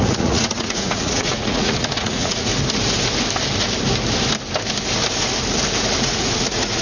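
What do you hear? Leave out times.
Heavy rain from a tornadic thunderstorm hitting the windshield and roof of a car, heard from inside the cabin as a loud, dense, steady hiss.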